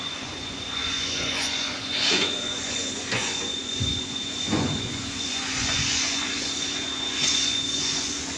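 The machine's electric motor running with a steady high-pitched whine over a low hum, with a few faint knocks and rustles of handling.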